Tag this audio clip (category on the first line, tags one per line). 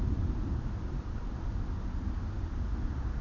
Soundscapes > Nature
nature
phenological-recording
raspberry-pi
soundscape